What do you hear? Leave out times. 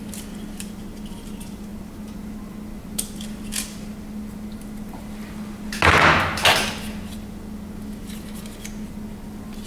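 A few sharp snaps and clicks of hand work on a BMW i3 battery module's wiring and plastic connectors.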